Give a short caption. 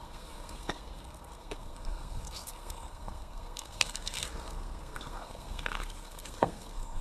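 Eating sounds at a table: a handful of scattered light clicks and knocks from a knife and plates, with meat being pulled apart by hand.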